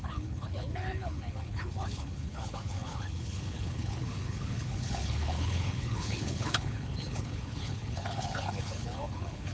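Busy street-market ambience: people talking in the background over a steady low rumble, with a few light clicks.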